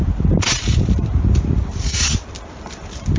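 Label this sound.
BB gun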